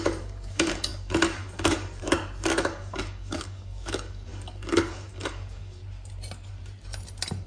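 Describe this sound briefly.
A chef's knife saws through the crisp crackling of a roast pork, and each stroke cracks and crunches the rind against a wooden cutting board.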